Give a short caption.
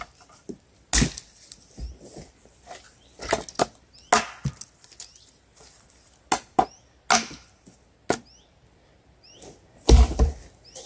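Dead wood being chopped up with a hand tool.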